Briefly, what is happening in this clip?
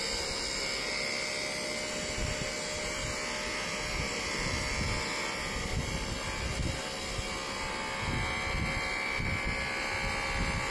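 Corded handheld electric massager running steadily against a person's back: a continuous motor hum, with irregular low thumps.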